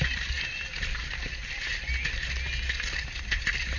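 Horse cantering on grass: irregular hoofbeats and tack rattling, with wind buffeting the microphone as a constant low rumble.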